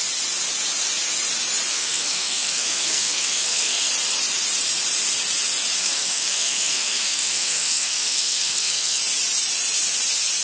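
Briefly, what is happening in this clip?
Steam blowing off from the outlet pipe of a small electric-heated steam boiler: a loud, steady, high hiss.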